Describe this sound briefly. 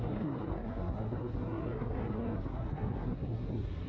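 Kawasaki Vulcan S parallel-twin engine running steadily while the motorcycle is ridden along at road speed, mixed with heavy wind rush on the microphone.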